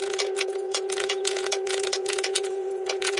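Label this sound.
tone and clicks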